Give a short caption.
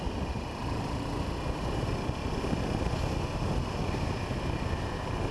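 1979 Yamaha XT500's single-cylinder four-stroke engine running on the move.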